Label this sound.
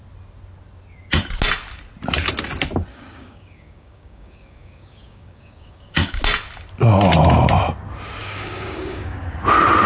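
air rifle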